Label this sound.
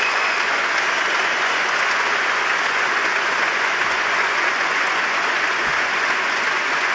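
audience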